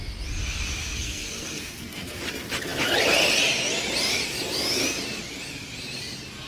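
Electric motor of a battery-powered RC truggy whining. Its pitch rises about two and a half seconds in and wavers up and down as it is throttled.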